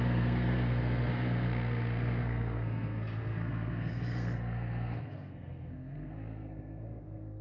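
Off-road engine idling steadily at an even pitch close by. It drops to a lower level about five seconds in.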